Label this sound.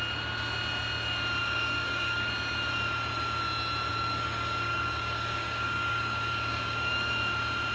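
power tool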